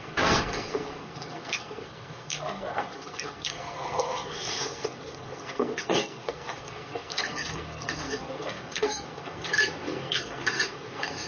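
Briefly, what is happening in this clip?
Forks clinking and scraping against metal plates at an irregular pace while noodles are eaten, with a few sharper clinks standing out. Softer slurping and chewing sounds of eating noodles come in between.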